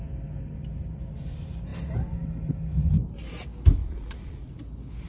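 Low steady rumble inside a parked car's cabin, with a few small clicks and knocks from handling, and one sharp thump about three and a half seconds in.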